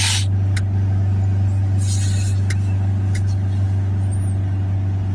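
Ford 2.0 TDCi diesel engine running steadily at held high revs, around 3000 RPM, to burn through DPF cleaning fluid while the particulate filter's back-pressure falls. Two brief hissing noises, at the start and about two seconds in, and a few faint clicks.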